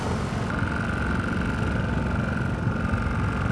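Motorcycle engine idling with a steady rumble. A steady high-pitched tone sits over it from about a second in.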